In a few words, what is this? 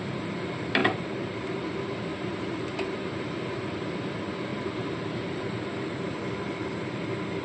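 hum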